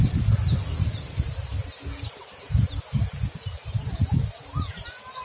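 Wind buffeting the microphone in irregular gusts, over a steady high-pitched insect drone, with a few faint bird chirps near the end.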